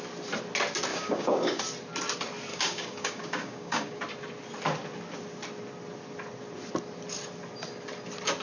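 Scattered light clicks and taps at irregular intervals, a dozen or so, with a louder knock about one and a half seconds in, over a steady faint hum.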